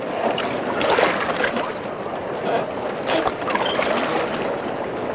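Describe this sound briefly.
Wooden oars dipping and splashing in water as a small boat is rowed, with water sloshing between the strokes. There are several uneven strokes.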